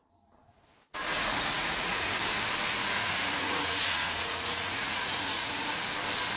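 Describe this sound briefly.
Angle grinder with a red abrasive disc running against the edge of a granite countertop.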